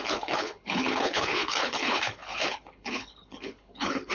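Kettle-style potato crisps being crunched in the mouth, mixed with a foil crisp bag crinkling as a hand reaches in, in irregular crackly bursts.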